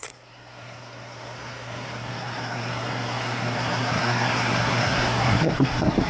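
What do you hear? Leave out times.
Vintage all-metal Hunter 16-inch oscillating table fan switched up to medium.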